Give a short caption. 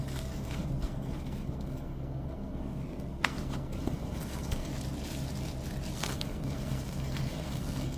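Bubble-wrap and foil bubble packaging crinkling and rustling as wrapped metal parts are handled and unwrapped, with a few sharp clicks. A steady low hum runs underneath.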